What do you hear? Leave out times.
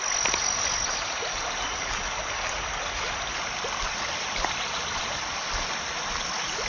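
Steady rush of river water flowing over granite ledges and small rapids.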